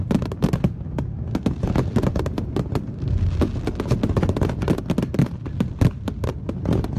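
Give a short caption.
Fireworks finale: aerial shells bursting in a dense, continuous barrage of bangs.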